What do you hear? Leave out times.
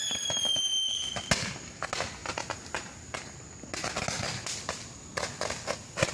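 Handheld Roman candle firing.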